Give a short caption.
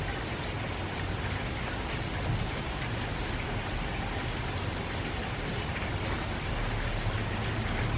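Steady light rain from a distant typhoon falling, an even hiss of drops.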